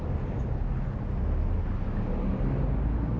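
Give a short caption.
Steady dense city road traffic: a continuous rumble of car and bus engines and tyres.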